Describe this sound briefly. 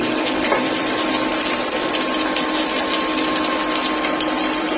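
Water running steadily from a kitchen tap.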